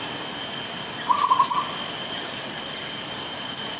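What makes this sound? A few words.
dove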